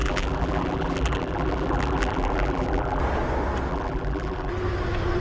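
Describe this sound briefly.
Wind buffeting the camera microphone and road rumble from a moving bicycle.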